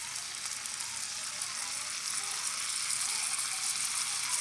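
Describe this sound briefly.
Chicken drumsticks frying in hot fat in a cast-iron skillet as a gravy slurry is poured in.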